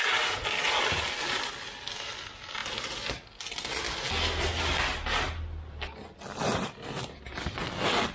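Irregular rustling and scraping of fibreglass cloth and sheeting being handled and pressed into a corner of a fibreglass hull.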